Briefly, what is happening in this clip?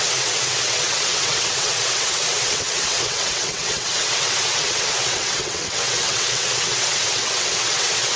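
Heavy wind-driven rain falling in a steady loud rush, with wind buffeting the microphone.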